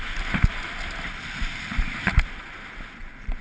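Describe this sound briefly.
Skis sliding and hissing over snow, heard from the skier's own camera.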